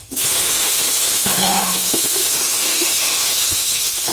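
Fresh curry leaves hitting hot oil in an aluminium pot, where fenugreek seeds and dried red chillies are frying, and sizzling loudly: the tempering stage of a curry. The sizzle starts suddenly about a third of a second in and then keeps on steadily.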